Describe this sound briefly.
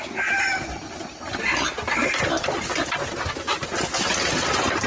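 Chickens.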